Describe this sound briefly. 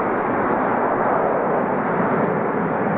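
Boeing 747-400 freighter's four jet engines running with a loud, steady roar on the landing rollout.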